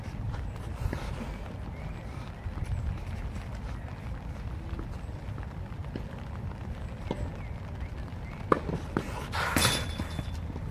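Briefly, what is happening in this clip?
Tennis practice sounds: a player's footsteps and shoe scuffs on an artificial-grass court.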